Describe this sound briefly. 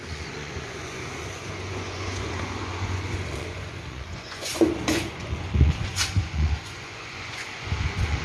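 A low steady hum.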